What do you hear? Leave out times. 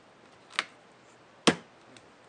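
Irregular sharp clicks and taps of hands working on a laptop's plastic display back cover. There are about a dozen.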